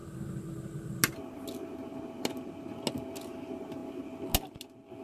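Several short, sharp clicks from flush cutters worked against a soldered circuit board, snipping off a solder blob, over a faint steady hum.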